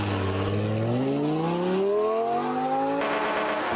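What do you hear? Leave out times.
Car engine revving sample opening a slowed, reverb-heavy drift phonk track.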